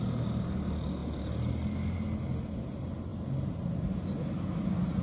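Diesel locomotive engine running, a steady low rumble as the train approaches.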